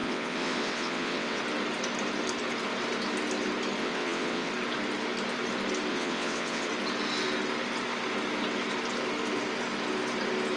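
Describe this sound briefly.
Steady hum of a small water pump running, with water trickling.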